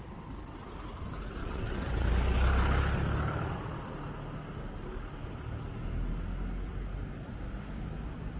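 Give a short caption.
A motor vehicle passing close by on a city street.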